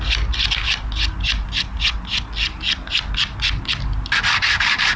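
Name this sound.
sandpaper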